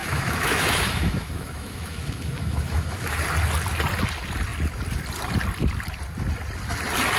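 Small Adriatic Sea waves washing in over a pebble beach, swelling three times into a rushing wash of water over stones, over a low rumble of wind on the microphone. A single sharp click about five and a half seconds in.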